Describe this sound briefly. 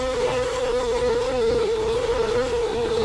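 Eachine Racer 250 quadcopter's brushless motors and propellers whining loudly, heard from the drone's onboard camera. The pitch holds fairly steady, drifting up and wavering slightly as it flies low.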